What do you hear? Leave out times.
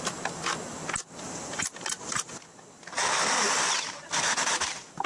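Workshop handling of metal parts and tools, with many scattered taps, clicks and knocks.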